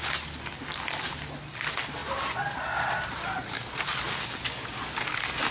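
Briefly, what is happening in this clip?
Chickens calling in the background, with scattered short clicks and rustles.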